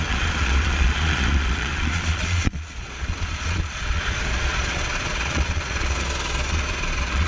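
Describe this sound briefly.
Go-kart engine running hard at racing speed, heard onboard, with the sound dropping away sharply several times as the throttle lifts for corners.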